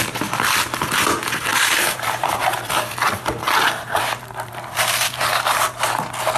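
Corrugated cardboard coin-roll box being torn open by hand: the tear strip and box wall ripped and crinkled in a run of irregular tearing sounds, loudest about one to one and a half seconds in.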